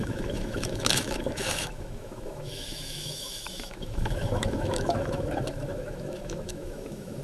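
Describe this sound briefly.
Scuba diver breathing underwater through a regulator: a short hiss alternates with a longer bubbling rumble.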